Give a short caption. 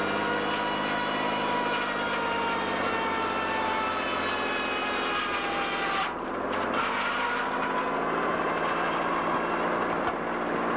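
Sawmill head saw running and cutting logs as the carriage feeds them through. Its whine sags in pitch as the blade takes the load of each cut.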